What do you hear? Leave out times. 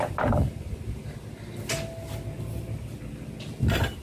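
Aluminium sliding-window frame knocking and clacking as it is handled and turned over, about five sharp knocks.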